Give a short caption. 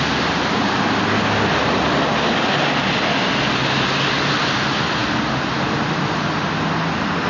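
Steady outdoor rush of traffic and vehicle noise.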